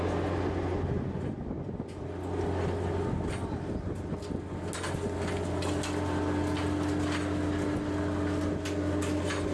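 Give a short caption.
Fishing boat's engine and deck machinery running.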